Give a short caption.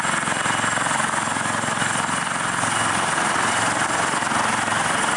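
AW159 Wildcat helicopters running with rotors turning: a steady high turbine whine over the even beat of the main rotor.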